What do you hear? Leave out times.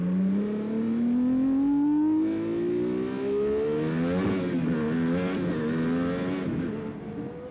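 Formula One racing car engine revving through the gears.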